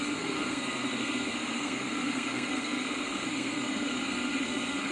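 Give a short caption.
Old CRT television speaker: a low steady drone with a thin high tone from the tape's soundtrack.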